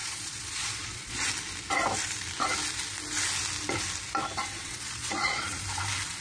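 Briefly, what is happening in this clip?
Masala-coated brinjal slices sizzling in oil in a metal pan while a metal spoon stirs and turns them, scraping and clicking against the pan.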